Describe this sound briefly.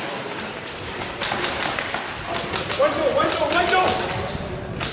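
Indistinct voices of players in a large echoing hall, over running footfalls and repeated thuds and knocks.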